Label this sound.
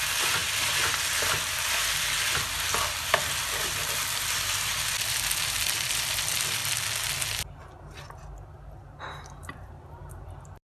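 frying pan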